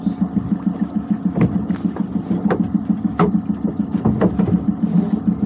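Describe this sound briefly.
Small outboard motor on a dinghy running at idle with a fast, even pulse.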